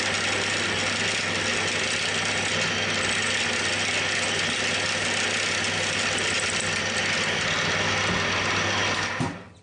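Milling machine spindle and drive motor running steadily with a hum while a small drill bit drills pin holes in a small steel valve plate. The running sound cuts off about nine and a half seconds in.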